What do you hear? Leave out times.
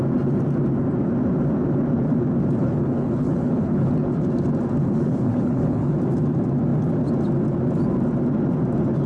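Steady cabin noise inside a Boeing 737 MAX 8 airliner in flight: an even, low rush of airflow and engine drone with no change in level.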